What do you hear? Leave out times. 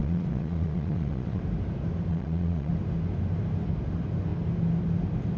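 A steady low mechanical hum holding one pitch.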